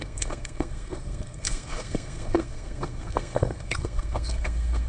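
Close-miked wet mouth sounds of eating soft whipped-cream cake: irregular lip smacks and sticky clicks, several a second, over a low hum.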